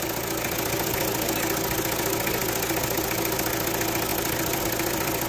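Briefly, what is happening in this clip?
Mitsubishi 4D56 four-cylinder diesel engine idling steadily, heard close up through the open radiator filler while the freshly flushed cooling system is topped up with water.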